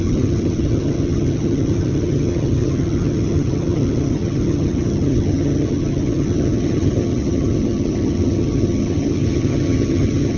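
Steady low hum with a faint hiss, unchanging throughout and with no distinct events.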